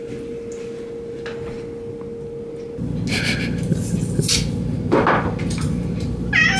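A domestic cat gives one short, high meow near the end, over low room noise and a few soft handling knocks. A faint steady hum is heard before that.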